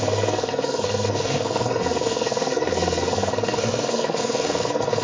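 Gravity-feed compressed-air paint spray gun hissing as it sprays a car door, the hiss breaking off briefly several times as the trigger is eased, over a steady mechanical hum.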